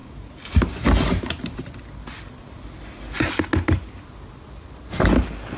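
Plastic swing lid of a trash can knocking and clattering as a cat pushes through it: a few separate knocks, a quick rattle of clicks about three seconds in, and a sharper knock near the end.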